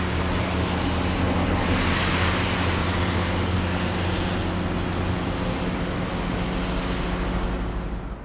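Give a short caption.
A diesel engine running steadily with a low, even hum.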